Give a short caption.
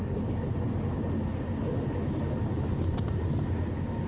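Passenger train running at speed, heard from its open doorway: continuous rumble of wheels on rail mixed with rushing air.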